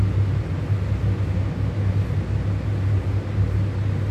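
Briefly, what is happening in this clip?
Steady low rumble of room noise with a deep, constant hum.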